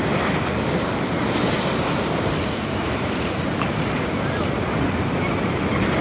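Ocean surf breaking and washing over a rock shelf in heavy seas, with wind buffeting the microphone.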